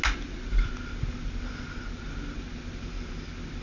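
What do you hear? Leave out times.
Handling noise and a low rumble from a body-worn camera as hands rummage through clothes and a backpack.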